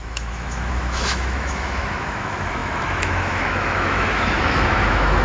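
Road traffic noise: a steady low rumble with hiss that swells gradually, like a vehicle approaching.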